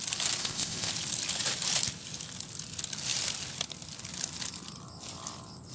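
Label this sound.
dry grass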